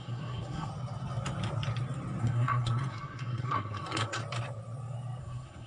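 Several sharp clicks and knocks as a CRT TV's circuit board and wiring are handled by hand, over a steady low hum.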